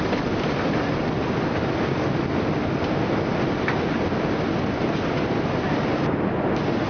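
Airliner cabin noise as the plane rolls along the runway: a steady rumble of engines and wheels, with a few faint knocks.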